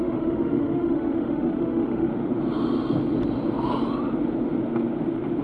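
Steady engine and road noise of a car being driven, heard from inside the cabin as an even drone.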